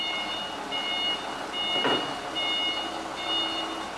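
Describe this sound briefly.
10-tonne UN Forklift diesel forklift running.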